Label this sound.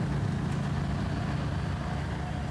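truck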